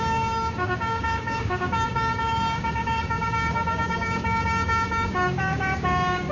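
Multi-tone "telolet basuri" bus horn playing a tune: a run of sustained, high-pitched notes that step up and down in pitch, with a faster run of notes near the end.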